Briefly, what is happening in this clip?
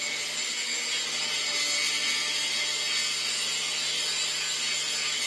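Electric grinder grinding the top off a stubborn, stuck metal part. It starts at once.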